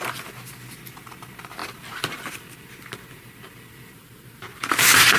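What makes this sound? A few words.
magazine pages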